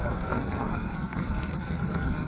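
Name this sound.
bicycle riding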